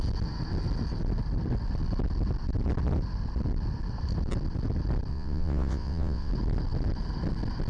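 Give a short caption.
Motorcycle pulling away from a standstill and riding up to motorway speed, its engine under heavy wind rumble on the handlebar-mounted camera's microphone.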